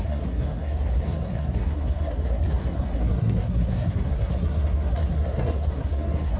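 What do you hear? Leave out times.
A fishing boat's engine running steadily under the hiss of water spray and the sea, with a few short sharp knocks.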